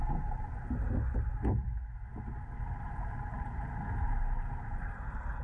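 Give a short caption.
Underwater sound in a large aquarium tank: a steady rumbling hum carried through the water.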